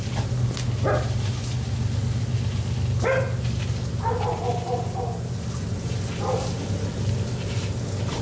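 Caramel mixed-breed dog giving about five short barks and yelps as it snaps at water from a garden hose, the sharpest about three seconds in and a longer whining one just after, over a steady low background noise.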